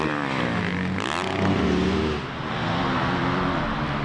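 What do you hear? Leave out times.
Motocross dirt bike engines revving, the pitch climbing through the gears and dropping off again over and over.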